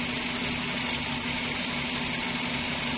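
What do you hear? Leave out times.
Sawmill band saw running and cutting lengthwise through a large log: a steady machine hum with the hiss of the blade in the wood.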